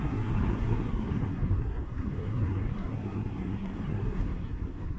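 Suzuki SV650S's V-twin engine running under way with wind noise at the helmet; the steady engine note breaks off briefly about one and a half seconds in and again near the end, around gear changes.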